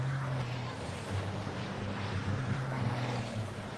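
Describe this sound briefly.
Racing trucks' diesel engines running hard at speed.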